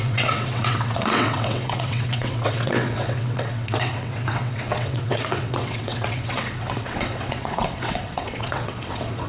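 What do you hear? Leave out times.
A Doberman chewing and tearing at raw turkey on a tiled floor.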